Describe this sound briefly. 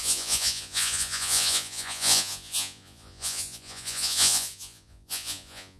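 Plastic wrapping crinkling and tearing as it is worked off a toy by rubber-gloved hands, in bursts of rustling.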